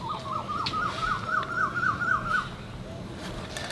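A bird calling a quick, even series of short rising notes, about five a second, creeping slightly higher in pitch and stopping a little under three seconds in.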